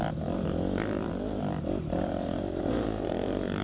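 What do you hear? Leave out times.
Dirt bike engine heard from on the bike, its revs rising and falling over a rough trail, with a few knocks and clatter from the bike over the bumps.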